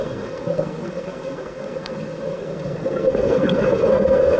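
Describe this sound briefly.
Underwater sound from a scuba diver's camera.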